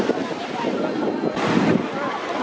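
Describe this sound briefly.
Beach ambience: small waves washing onto the sand at the shoreline, with wind on the microphone and distant voices.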